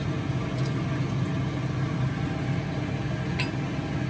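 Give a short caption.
A steady low mechanical hum, like a kitchen appliance or fan running.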